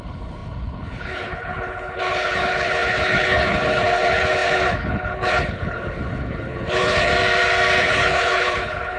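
Robert Dollar #3 steam locomotive's whistle blowing a chord of several notes: one long blast, a short toot, then a second long blast.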